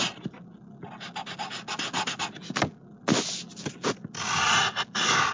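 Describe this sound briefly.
Pencil scratching on paper in short, uneven strokes, with a few longer stretches of rubbing, as a dog's ear is drawn and shaded.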